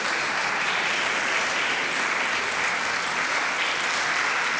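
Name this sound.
applause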